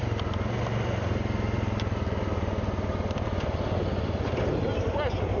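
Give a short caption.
Honda Rubicon 520 ATV's single-cylinder engine running steadily under way on a dirt trail, with a steady rush of wind and track noise over it.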